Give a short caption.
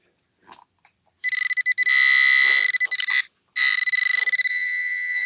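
Handheld metal-detecting pinpointer (Quest Xpointer Max) sounding a high, fast-pulsing beep as it is held to a soil plug.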